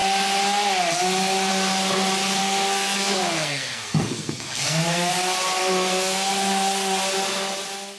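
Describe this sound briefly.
Electric random orbit sander sanding the fresh-cut edges of softwood table frames, running in stretches with short breaks between, its motor pitch rising and falling with each pass.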